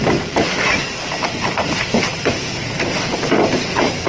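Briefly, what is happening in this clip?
Plastic slotted spatula stirring peanuts through thick jaggery syrup in a nonstick frying pan, mixing the peanut candy mass on low heat.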